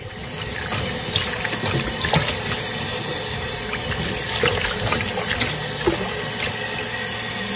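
Water running and splashing in a sink as a hand swishes freshly picked green bean pods in a bowl of water to wash them, with small scattered splashes and knocks.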